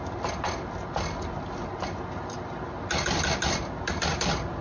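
Handheld meat chopper jabbing ground turkey against a nonstick skillet: a few scattered knocks, then from about three seconds in a quick run of strikes, about five a second.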